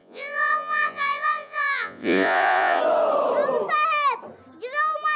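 A single high voice chants a drawn-out ceremonial garad call that falls in pitch at its end. About two seconds in, a crowd answers with a mass shout lasting about a second and a half, then the lone voice calls again twice.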